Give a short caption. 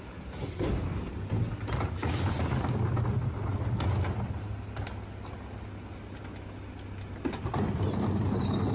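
A split-body rear-loader garbage truck's diesel engine runs at the curb and revs up in several spells as its hydraulics work the tippers and packer. Plastic carts knock and bang now and then as they are tipped and set back down.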